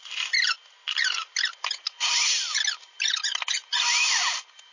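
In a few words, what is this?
food processor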